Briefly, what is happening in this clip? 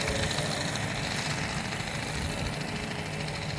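Small two-stroke engines of a Lazair twin-engine ultralight running steadily as it rolls across grass, with a fast, even buzz. The sound cuts in suddenly after a moment of silence.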